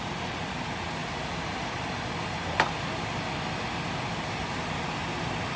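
Steady fan-like kitchen hum while a plastic spoon stirs rice porridge in an enamel pan, with one sharp tap of the spoon about two and a half seconds in.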